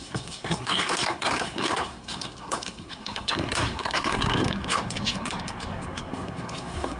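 A door being unlocked and opened: a run of clicks, rattles and knocks, the loudest about three and a half seconds in, then only a faint steady background.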